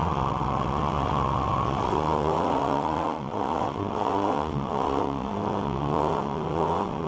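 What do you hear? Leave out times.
Classic Chevrolet C10 pickup's engine revving hard in a burnout, its pitch swooping up and down again and again.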